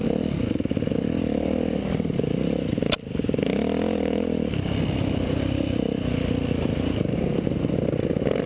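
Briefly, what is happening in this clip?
Off-road dirt bike engine under hard riding, its pitch rising and falling constantly as the throttle is worked over rough ground, with rattling and clatter from the bike.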